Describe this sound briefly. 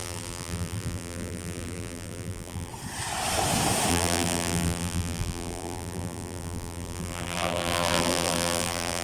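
Small Black Sea waves breaking and washing up a sandy beach close by.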